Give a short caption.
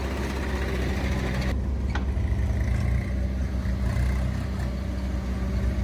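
Diesel engines of a JCB 3DX backhoe loader and a tractor running steadily while the backhoe digs and loads soil into the tractor trolley. The engine note changes a few times as the machine works, with a few sharp knocks.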